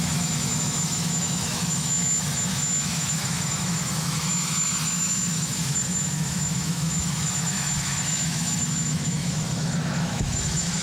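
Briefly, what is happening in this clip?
Sikorsky VH-3D Sea King helicopter running on the ground with its twin turboshaft engines going: a steady low drone under a constant high-pitched turbine whine.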